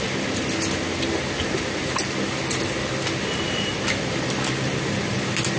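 Scattered light clinks and clicks of bangles and fingers as rice is mixed and eaten by hand off a banana leaf, a few single ticks and then a quick cluster near the end, over a low steady hum.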